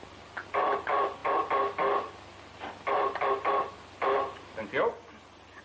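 Electric service buzzer rung over and over in quick runs of short buzzes, then a couple of single buzzes: someone impatiently ringing for the maid, who ignores it.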